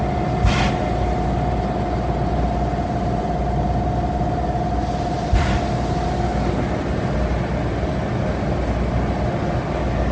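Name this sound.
factory machinery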